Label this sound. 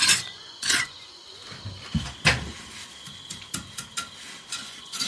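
trowel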